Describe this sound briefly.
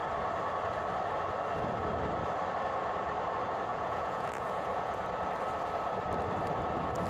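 Long Island Rail Road M3 electric multiple-unit car running at speed, heard from inside the car: a steady rumble of wheels on rail under a steady whine.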